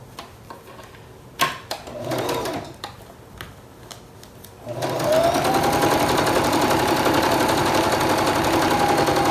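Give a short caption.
Electric sewing machine stitching in three runs. Each run starts with a whine that rises as the machine speeds up and falls away as it stops. Between runs there are scattered light clicks and knocks from the fabric and machine being handled.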